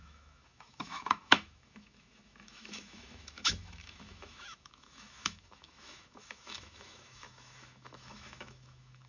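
Papercraft handling: scattered sharp clicks and taps as an ink pad is dabbed onto clear stamps and the hinged lid of a stamp positioning tool is closed and pressed down. A faint low hum starts near the end.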